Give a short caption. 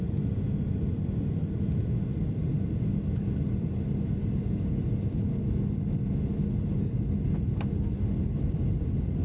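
Steady cabin roar of a Boeing 737-800 on approach, heard from a window seat beside the wing: its CFM56-7B turbofan engines and the airflow, with a low steady hum under the roar.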